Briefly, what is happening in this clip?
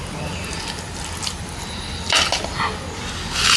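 A steel plate clinks against a stone grinding slab.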